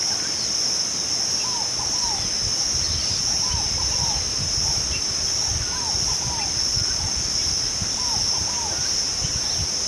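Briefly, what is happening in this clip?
A steady high-pitched insect chorus.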